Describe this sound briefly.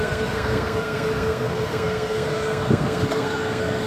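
Ram ProMaster 3500 camper van engine running as the van drives slowly up to the curb and idles.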